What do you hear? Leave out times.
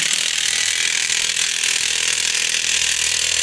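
A few light metallic clicks.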